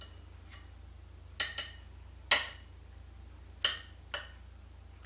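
Metal spoon clinking against a ceramic soup bowl: several short, sharp, ringing clinks, the loudest about halfway through.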